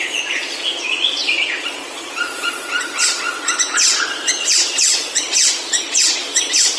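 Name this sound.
bird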